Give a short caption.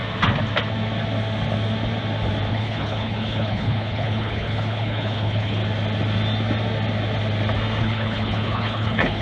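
Caterpillar 963C track loader's diesel engine running steadily under load as the bucket cuts through sod and soil.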